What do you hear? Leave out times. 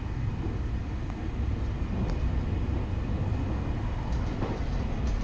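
Train running on rails.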